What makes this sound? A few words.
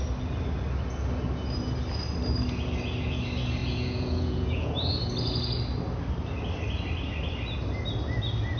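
songbird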